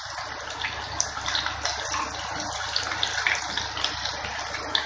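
Battered chicken pakoda pieces deep-frying in hot oil in a kadai, a steady sizzle with fine crackling. They are nearly done, well browned.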